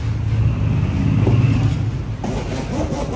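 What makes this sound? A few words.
rumble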